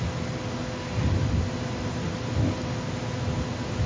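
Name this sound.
hiss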